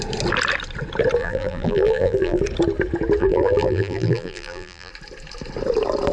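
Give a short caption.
Water sloshing and gurgling around a snorkeller's camera, with scattered clicks and three louder stretches of wavering gurgling.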